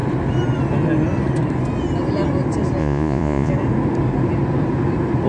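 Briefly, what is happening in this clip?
Steady drone of an airliner's engines and airflow heard inside the passenger cabin, with faint talk of passengers over it.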